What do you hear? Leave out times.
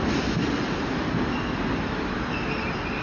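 Merseyrail electric multiple-unit train moving slowly through the station.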